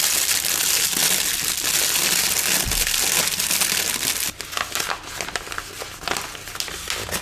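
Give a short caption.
Crinkly plastic and kraft paper bags of rabbit treats handled and rustled.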